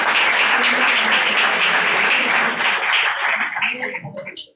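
Audience applauding, thinning into a few scattered claps and dying out near the end.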